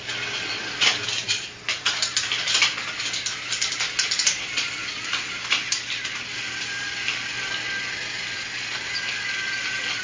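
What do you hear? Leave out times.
Battery-operated Thomas the Tank Engine toy train running on plastic track: its small motor and plastic gears give a steady, slightly wavering whine with a low hum and a rattle.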